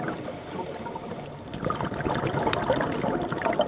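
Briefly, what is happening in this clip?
Scuba regulator breathing underwater.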